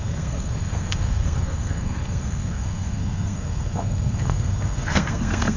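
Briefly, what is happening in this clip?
A steady high-pitched insect drone, with a low rumble beneath it. A few short rustles and clicks from a hand eating off a banana leaf.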